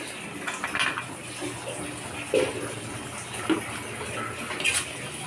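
An aluminium pan lid and a metal ladle clanking against an aluminium pan, about four sharp clanks, over the steady sound of coconut milk simmering.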